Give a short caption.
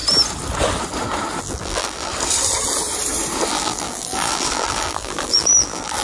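Footsteps crunching and swishing through dry, matted grass at a walking pace, with low rumbles of wind on the microphone.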